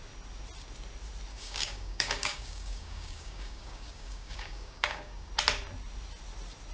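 A few short metallic clinks of a steel spanner working on the connecting-rod cap bolts of a Rolls-Royce Merlin crankshaft assembly as they are done up, in two small groups a few seconds apart.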